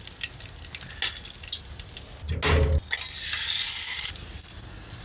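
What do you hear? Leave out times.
Breakfast being made in a small galley.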